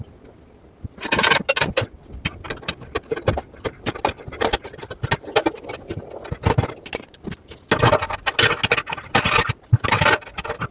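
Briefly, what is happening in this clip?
Irregular metal clicks, taps and clatter of an iron three-tier rack being put together by hand, its trays slotted onto the wire side frames without screws.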